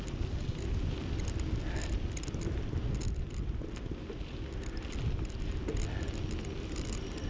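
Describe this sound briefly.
Riding noise picked up by a bike-mounted Polaroid Cube camera: a steady, loud wind rumble on the microphone with frequent small rattles and clicks from the bicycle and camera mount jolting over the path.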